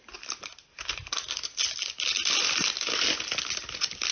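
Wrapper of a 2021 Donruss Optic football card pack crinkling as it is handled and torn open by hand, in irregular rustling bursts that start about half a second in and grow louder near the end.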